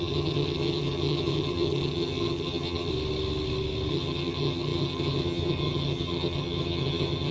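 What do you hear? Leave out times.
Mack E7 350-horsepower inline-six diesel in an unloaded truck, heard from inside the cab while the driver shifts up through the gears.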